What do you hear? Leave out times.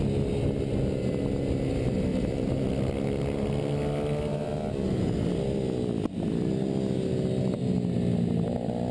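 Single-cylinder four-stroke YX 140 pit bike engine ridden hard, heard close up from on the bike: the revs climb and fall again and again, with short dips where the throttle is shut and gears are changed.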